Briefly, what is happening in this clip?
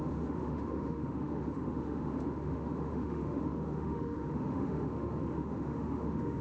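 Steady cabin roar of an Airbus A320-214 in flight, the noise of its CFM56 turbofan engines and the airflow heard from a window seat behind the wing, with a faint steady tone above the deep rush. The aircraft is beginning its descent.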